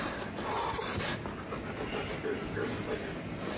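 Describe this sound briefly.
Husky panting hard with its mouth open, a quick run of breaths.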